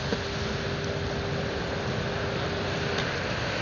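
Steady low rumble of outdoor beach background noise, with a faint steady tone held for about three seconds.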